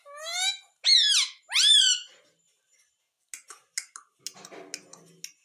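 Indian ringneck parakeet giving four short squeaky calls in quick succession, each rising then falling in pitch. About three seconds in come a few light clicks, followed by a brief low buzz.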